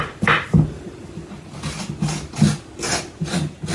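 Dessert spoon scraping the soft, stringy flesh out of a halved winter squash: a series of short scraping strokes, the loudest in the first second, then softer ones about twice a second.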